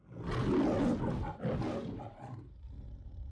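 A roar in the manner of the MGM lion logo, in two loud surges about a second long each, then tailing off.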